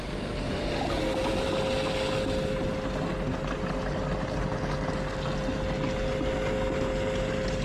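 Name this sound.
water pump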